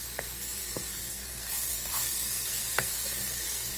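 Sliced bell peppers and onions sizzling in hot oil as flour is stirred in with a wooden spoon to brown, with a few light knocks and scrapes of the spoon against the pan.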